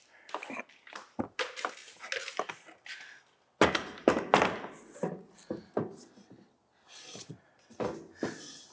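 Pelican 1750 hard plastic case being lifted and set down onto a metal roof rack: a run of knocks and thunks, loudest about three and a half seconds in, as the case is lowered and seated on the rack's bolts.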